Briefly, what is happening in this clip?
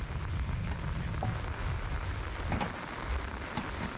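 Heavy rain, with wind buffeting the microphone in a low rumble and scattered sharp taps of drops striking close by.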